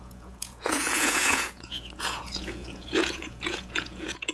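Close-miked chewing of a mouthful of crispy-skinned pork belly (samgyeopsal) wrapped in pickled wild garlic leaves with wasabi. There is a loud crunch about a second in, then continued wet chewing with small crunches and clicks.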